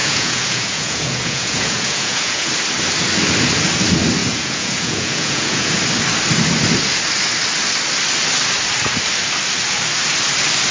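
Heavy tropical downpour hissing steadily, with low rumbles of thunder swelling up a few times, loudest about four and seven seconds in.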